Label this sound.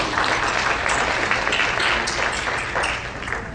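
applause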